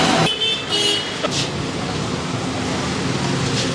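Street traffic with a vehicle horn tooting briefly about half a second in, after a steady hiss cuts off; passing traffic hums on afterwards.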